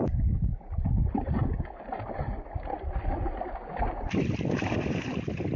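Wind buffeting the microphone and sea water slapping against a small outrigger boat, with uneven gusts. Near the end, splashing as a hooked trevally is hauled up on a handline and thrashes at the surface beside the boat.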